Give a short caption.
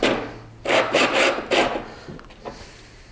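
Handling sounds from a woodturning sharpening jig being loosened and the gouge in it moved about: several sharp knocks and clicks.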